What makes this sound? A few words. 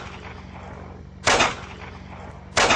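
gunshot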